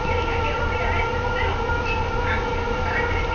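A steady hum, with faint, indistinct sound from a small television playing in the room.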